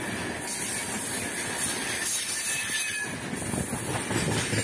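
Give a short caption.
Heavy loaded freight wagons rolling past close by: a steady rumble of steel wheels on rail.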